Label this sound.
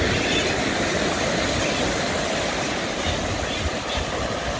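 ocean waves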